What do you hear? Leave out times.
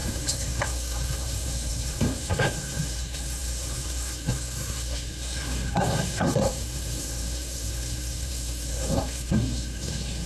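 Kitchen faucet running into a stainless steel sink while a metal pot and dishes are rinsed.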